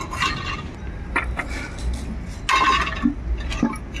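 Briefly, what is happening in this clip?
Stainless steel vessels and lids clinking, with a spoon scraping against steel as cooked rice is served into a steel tiffin box, in a run of irregular clatters.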